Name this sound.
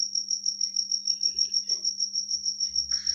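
cricket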